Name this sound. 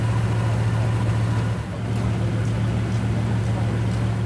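car engine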